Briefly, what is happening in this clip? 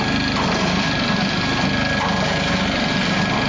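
Small engine running steadily, driving the wire-rope winch of a mini construction lift that hoists its steel bucket.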